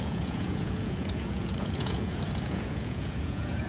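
A steady stream of motorcycles, mostly Harley-Davidson V-twin cruisers and touring bikes, riding past one after another, their engines making a continuous, dense low drone.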